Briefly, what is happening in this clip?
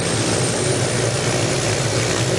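Hughes 500 light helicopter running on the ground with its main rotor turning: the Allison turboshaft's thin high whine over a dense rotor and engine drone.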